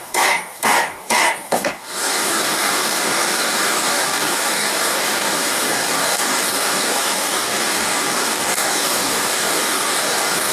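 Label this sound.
hammer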